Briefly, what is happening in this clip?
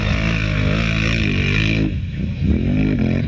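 Four-wheeler (ATV) engine revved hard over and over while churning through deep mud.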